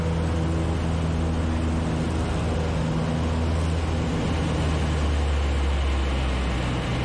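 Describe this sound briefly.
Citabria's four-cylinder piston engine and propeller droning, heard inside the cabin with air noise, through a loop into an aileron roll. The engine pitch steps up and down as power and airspeed change through the manoeuvre.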